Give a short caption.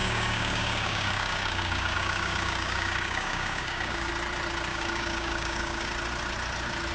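Forklift engine running steadily while the forklift loads a heavy machine.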